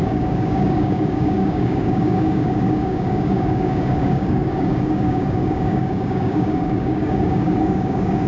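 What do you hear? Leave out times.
Cabin noise of a Boeing 747-400 in flight: a steady drone of engines and rushing air heard from a window seat.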